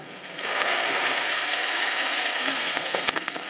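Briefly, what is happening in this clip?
Fireworks display.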